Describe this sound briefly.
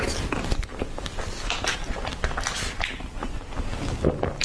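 Close-miked eating sounds of soft cream sponge cake: wet chewing and lip smacking, mixed with short clicks and scrapes of a fork cutting through the cake on its foil-covered board.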